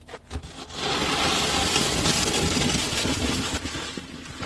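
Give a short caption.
Snow shovel scraping along snow-covered pavement.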